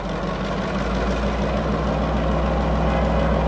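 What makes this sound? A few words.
diesel locomotive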